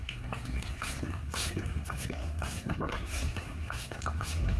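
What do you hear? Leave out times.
A dog licking a person's bare toes.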